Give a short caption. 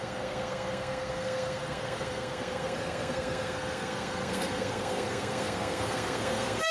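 EP09 electric locomotive drawing closer with a steady whine and a rumble that grows louder.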